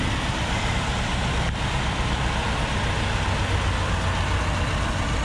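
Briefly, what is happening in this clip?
Volvo EWR150E wheeled excavator's diesel engine and hydraulics running steadily under load.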